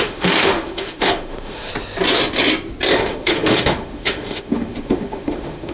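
Dishwasher's sheet-steel base panel being fitted back onto the machine, scraping and knocking against the metal cabinet in a string of short rubs and bumps that die down near the end.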